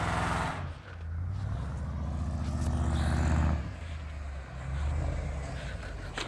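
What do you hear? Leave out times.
Straight-piped 6.0 Vortec V8 of a lifted 2000 GMC Sierra 2500 running and revving as the truck drifts through snow.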